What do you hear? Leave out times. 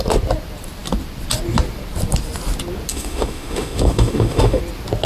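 Hands handling a Canon AV-1 35mm film camera and its lens.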